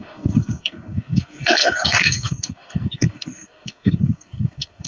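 Irregular soft taps and clicks of a computer keyboard and mouse as someone works in a drawing program, with a short rustling hiss about two seconds in.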